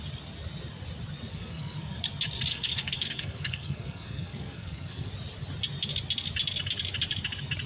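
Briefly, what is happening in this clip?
Insects calling.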